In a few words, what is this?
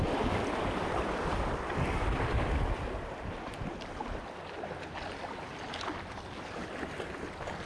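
wind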